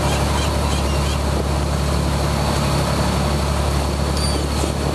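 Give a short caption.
A fishing boat's engine running steadily under way, a loud, even low drone, with wind and rushing water over it. A few faint, short, high squeaks come now and then.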